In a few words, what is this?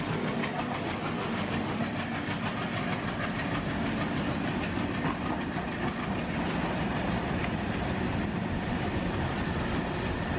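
freight train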